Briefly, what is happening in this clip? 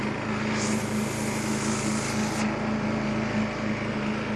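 Riding lawn mower's engine running steadily at constant speed as the mower drives over the lawn, with a higher hiss that fades and returns a few times.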